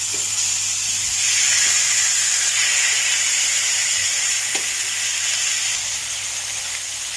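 Beef steaks sizzling on a ridged grill pan: a steady high hiss of searing meat, with a few faint ticks, that stops abruptly near the end.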